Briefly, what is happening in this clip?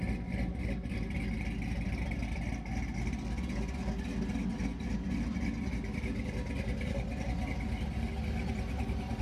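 Pickup truck driving.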